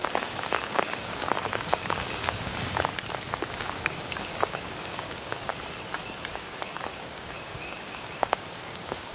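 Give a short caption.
Steady rain falling.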